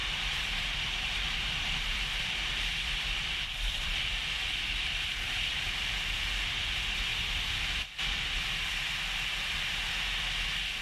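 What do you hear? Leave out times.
Steady rush of wind and road noise from a motorcycle at highway speed, with a low rumble underneath.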